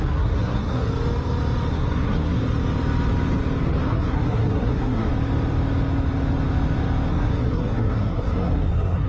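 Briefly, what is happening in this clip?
Heavy truck engine running steadily at a fast idle, its pitch rising and falling slightly a couple of times.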